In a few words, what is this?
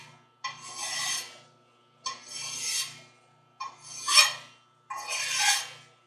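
metal filing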